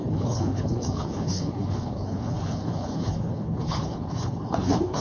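Gloved fingers rubbing and smearing acrylic paint across a canvas, a soft scratchy rubbing, over a steady low hum.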